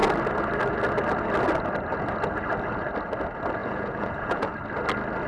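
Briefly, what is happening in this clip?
Off-road buggy's engine running under way, heard from on board.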